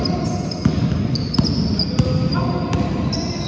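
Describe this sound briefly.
Basketball game on a sports-hall floor: the ball bouncing in a few sharp knocks as it is dribbled, with short high squeaks of players' shoes on the court throughout.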